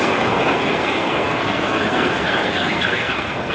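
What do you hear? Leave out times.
Ocean surf washing steadily against the rocks of a jetty.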